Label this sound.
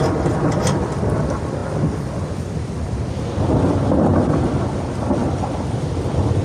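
thunderstorm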